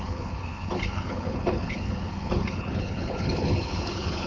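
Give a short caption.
Steady low rumble of a running engine.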